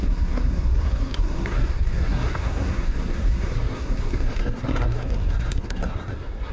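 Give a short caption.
Mountain bike rolling over a dirt trail, tyres on dirt with wind on the microphone.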